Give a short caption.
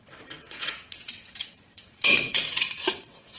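Clear plastic measuring cup handled and knocked against a mixing bowl as vegetable shortening is pushed out of it.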